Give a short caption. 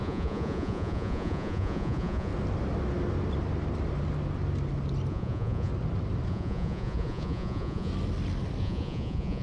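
Street traffic heard from a moving bicycle on a city road: a steady rumble of cars and other vehicles.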